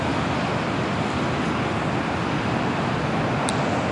Saint-Vincent-sur-Jard, France - Ocean in the distance
Ocean, Vendée, 20 metres, low tide, continuous waves, evening
by F Fayard - PostProdChahut
Sound Device MixPre - Fostex FR2, MS Neuman KM 140-KM120
Pays de la Loire, France métropolitaine, France, 10 August 2013